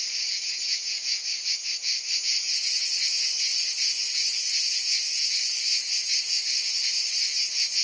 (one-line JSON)
{"title": "Calot, Azillanet (France) - Cicada during summer (South of France)", "date": "2020-07-22 15:00:00", "description": "Sound recording of cicada singing during the summer in South of France (Minervois).\nRecorded by a setup ORTF with 2 Schoeps CCM4\nOn a Sound Devices Mixpre 6 recorder", "latitude": "43.33", "longitude": "2.75", "altitude": "194", "timezone": "Europe/Paris"}